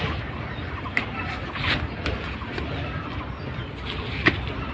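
Bean vine leaves rustling as beans are picked by hand, with a few short sharp clicks among the soft brushing noises.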